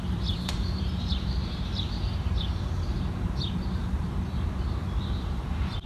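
A bird chirping: short, high, falling chirps repeating about every half second to second. A steady low hum runs underneath.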